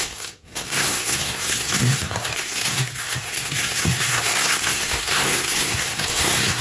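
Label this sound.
plastic bag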